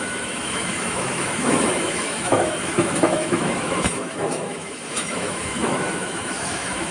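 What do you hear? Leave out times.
Continuous workshop machinery noise.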